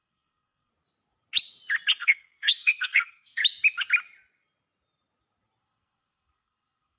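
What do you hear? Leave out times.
Stripe-throated bulbul singing.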